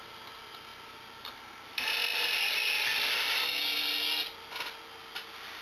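Homemade azimuth-elevation antenna rotor's geared pan-tilt motors running, a mechanical whir that starts suddenly about two seconds in and stops after about two and a half seconds as the rotor turns to a newly sent position. A few small clicks follow.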